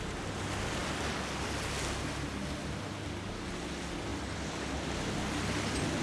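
Pontoon boat under way: its motor running with a steady low hum beneath the rush of water past the hull and wind buffeting the microphone.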